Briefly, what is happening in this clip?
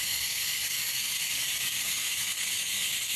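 2000 W handheld laser welding gun firing along a steel fillet joint.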